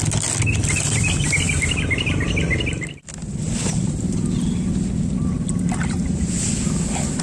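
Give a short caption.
Short trilled bird calls, each a quick run of pulses, over a steady low rumble and scattered sharp clicks.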